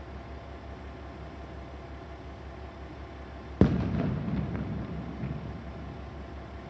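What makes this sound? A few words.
diesel railcar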